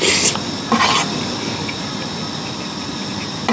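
Eating sounds: a spoon scraping rice in a plastic lunch box, heard as a few short scrapes, with a sharp tap against the box near the end.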